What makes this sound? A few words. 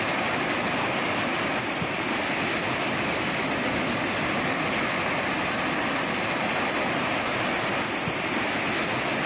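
ocean waves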